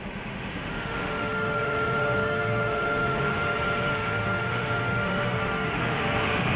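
Motor vehicle engine noise: a steady, dense drone with a few held tones, swelling over the first second and then holding even.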